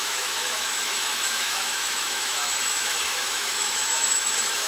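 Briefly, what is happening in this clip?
Steam hissing steadily from a standing BR Standard Class 4MT 4-6-0 steam locomotive.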